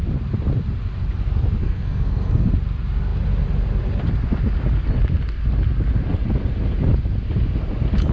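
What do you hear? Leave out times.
V8 engine of a Baja powerboat running at low speed, a steady low rumble, with wind buffeting the microphone.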